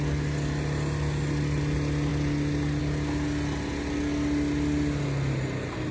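An engine running with a steady hum, which drops slightly in pitch about two-thirds of the way through and then dies away near the end.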